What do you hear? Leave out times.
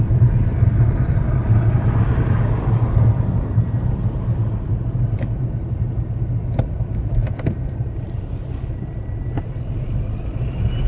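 Car interior road and engine noise, a steady low rumble.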